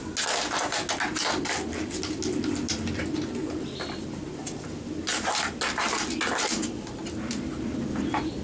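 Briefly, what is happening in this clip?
Wooden dog puzzle board clattering in four bursts of quick knocks as a dog noses and paws its sliding blocks.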